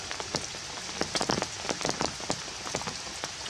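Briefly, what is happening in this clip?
Steady rain falling on wet ground, puddles and leaves, with many separate drops landing as sharp ticks.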